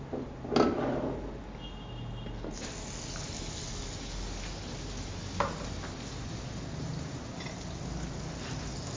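Butter sizzling as it melts in a hot square nonstick skillet: a knock about half a second in, then a hiss that starts about two and a half seconds in and grows louder near the end as the butter foams.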